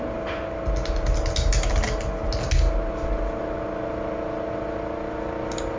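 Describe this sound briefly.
Computer keyboard being typed on in irregular bursts of clicks, with scattered single clicks in between, over a faint steady hum.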